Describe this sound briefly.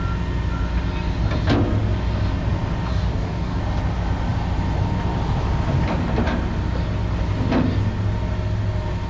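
John Deere 470G track excavator's diesel engine running steadily under load while the bucket scrapes soil, with several sharp clanks of the bucket and machine as it digs.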